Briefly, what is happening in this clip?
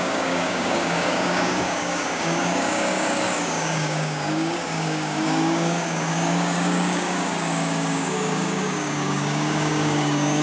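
Big diesel engines of monster mud trucks running hard under load as their lugged tyres churn through deep mud, the engine note rising and falling, with a thin high whine wavering above it.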